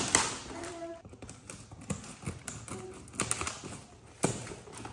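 Cardboard shipping box being handled and cut open with scissors: irregular taps, scrapes and crackles of cardboard and packing tape, loudest at the very start.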